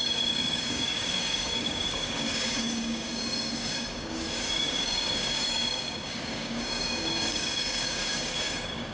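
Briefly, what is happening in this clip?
Virgin Trains Class 390 Pendolino electric train moving slowly through the station, its wheels running with a steady high-pitched squeal that swells and fades over a continuous rumble.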